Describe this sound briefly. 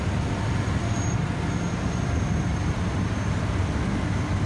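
Textile waste recycling line running: openers, cleaners and carding rolls working together in a loud, steady machine din with a low hum underneath.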